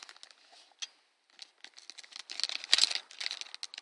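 Clear plastic bag crinkling as it is lifted out of a box and turned over in the hands. The crinkles come in irregular bursts, sparse at first and busiest about two and a half seconds in.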